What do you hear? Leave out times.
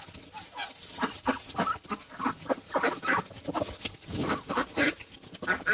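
Domestic ducks feeding on grain off the ground. Short quacking calls come in clusters, and a steady run of quick clicks and pecks of bills on the dirt sounds throughout.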